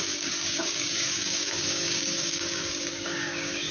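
Spiced onion, cabbage and green-chilli filling sautéing on low heat in a nonstick frying pan: a steady gentle sizzle, with a wooden spatula stirring and scraping through it and a few light clicks. A faint steady hum runs underneath.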